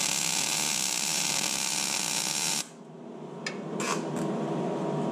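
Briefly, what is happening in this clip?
MIG welder laying a tack weld on a steel chassis crossmember. After two brief arc starts.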